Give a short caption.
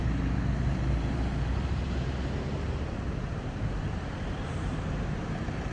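Road traffic: cars, vans and city buses moving slowly past, their engines a steady low rumble.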